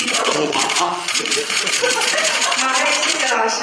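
Rapid camera shutter clicks from press cameras, about eight a second, stopping about three and a half seconds in, with voices talking underneath.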